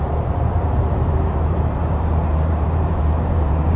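Airbus A340-300's four CFM56 turbofan engines on final approach: a steady low rumble with a constant hum, growing louder near the end as the jet nears.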